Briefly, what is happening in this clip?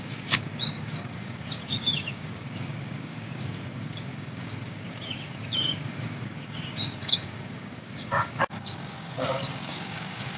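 Birds chirping in short, scattered calls over a faint low rumble.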